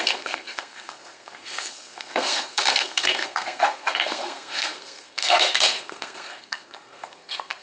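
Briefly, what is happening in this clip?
A Cardigan Welsh Corgi nosing and pawing at a wooden Nina Ottosson puzzle board, shoving its sliding blocks along their tracks to get at hidden treats. It makes irregular bursts of clattering clicks and scraping, with short pauses between them.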